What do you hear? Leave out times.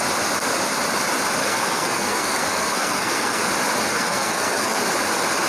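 Rushing river water: a steady, even roar of fast-flowing water.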